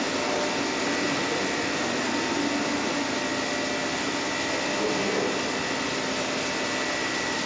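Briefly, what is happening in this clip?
Steady machine noise, a loud even whir with a constant high hum running through it, unchanging throughout.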